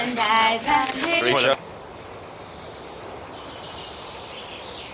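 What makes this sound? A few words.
voices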